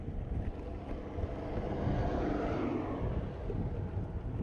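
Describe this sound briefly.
Wind buffeting the microphone over a steady low rumble from the electric wheelchair bike attachment rolling across bumpy grass.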